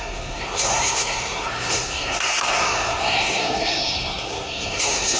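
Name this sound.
uneven bars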